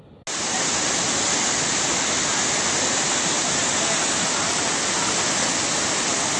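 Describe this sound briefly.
Floodwater rushing across a submerged road crossing.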